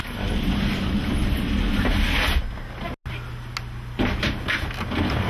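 A single sharp clack as the wet bar's refrigerator door is shut, over a steady low mechanical hum. After a cut, a few lighter knocks.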